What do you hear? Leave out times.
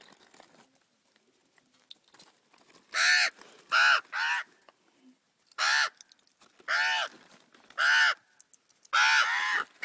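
Common ravens calling.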